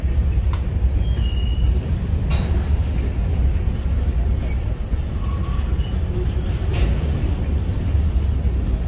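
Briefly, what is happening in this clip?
Loaded covered hopper cars of a BNSF grain train rolling past: a steady low rumble of steel wheels on rail, with brief high squeals now and then.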